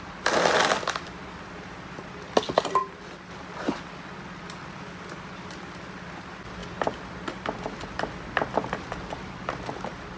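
Potting soil being poked and packed down with a wooden stick around plants in a plastic pot: a short scraping rush about half a second in, then scattered small clicks and crackles of soil and leaves.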